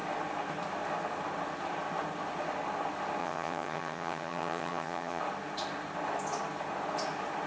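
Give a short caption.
Zanussi Super Jetsystem front-loading washing machine tumbling laundry during a rinse: a steady motor hum with water sloshing in the drum and occasional short high ticks.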